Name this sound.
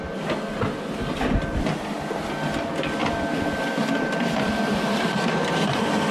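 printer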